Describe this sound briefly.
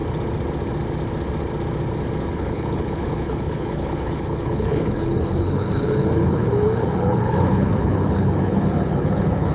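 Detroit Diesel Series 60 diesel engine of an MCI D4000 coach, heard on board, running steadily.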